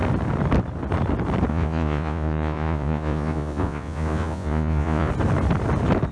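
Wind buffeting the microphone aboard a fast-running motorboat at sea, with irregular gusts and thumps, over the rush of water past the hull and the steady drone of the boat's motor.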